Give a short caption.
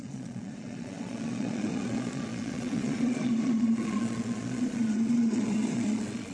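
Electric multiple unit passing close by, its running noise building as it approaches and loudest as the cars go past, with a steady low hum throughout the passage.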